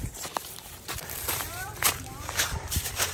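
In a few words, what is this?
footsteps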